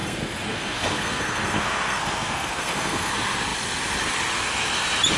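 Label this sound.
truck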